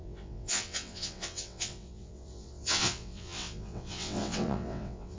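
Plastic shrink-wrap on a phone box being peeled off by hand, crinkling and tearing in a string of sharp crackles spread irregularly over several seconds.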